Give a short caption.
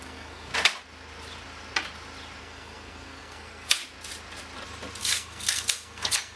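Irregular sharp wooden clacks and knocks of thin split wooden shakes being handled and knocked together by hand, over a steady low hum.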